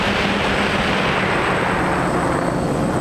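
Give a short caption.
DJI Phantom quadcopter's motors and propellers buzzing steadily, heard from on board, the pitch of the hum wavering and shifting as the motors change speed.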